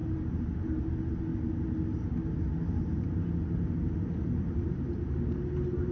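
Cabin noise of a taxiing Boeing 787-9 Dreamliner: a steady low rumble with a hum from the engines at taxi power, the hum stepping up slightly in pitch about four and a half seconds in.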